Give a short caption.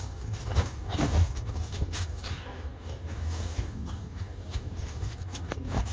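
Low, uneven wind rumble on the microphone, with a few stronger gusts and faint scattered scrapes and rustles.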